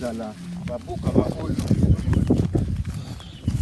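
Footsteps and rustling through dense undergrowth, with irregular knocks of a handheld camera being moved, after a few words at the very start.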